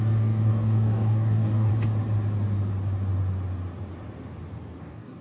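Kaeser BSD 72 37 kW, 11-bar rotary screw air compressor running on load with a steady low hum. The hum fades away from about three seconds in.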